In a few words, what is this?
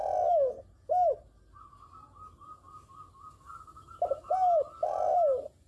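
dove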